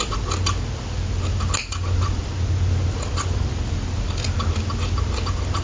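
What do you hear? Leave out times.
Scissors snipping through long wet hair: sharp single snips and short quick runs of snips at irregular intervals.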